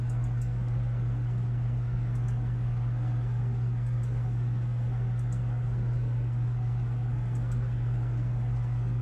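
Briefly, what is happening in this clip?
Steady low hum with a faint hiss, and a handful of faint clicks at scattered moments, the clicks of a computer mouse.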